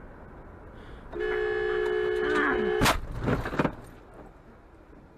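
A car horn sounds steadily for about a second and a half, then a sharp crash bang with a few further knocks, heard through the dashcam inside the car.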